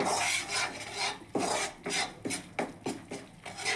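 Metal ladle scraping and knocking against a metal kadhai as wheat flour is stirred and roasted in ghee on low heat, in irregular strokes, several a second at times.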